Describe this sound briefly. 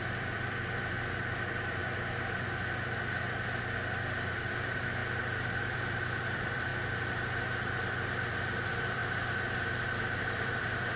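Electric kettle heating water that is still well short of the boil, giving a steady hiss and hum that grows slightly louder.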